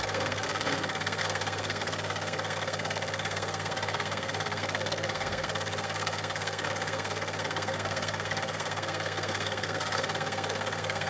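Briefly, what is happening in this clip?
Super 8 film projector running steadily: its motor and film transport make a continuous, unchanging mechanical running sound.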